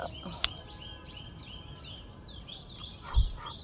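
A bird calling over and over, a short falling chirp repeated about two to three times a second, over faint outdoor background noise. A single sharp click comes just over half a second in.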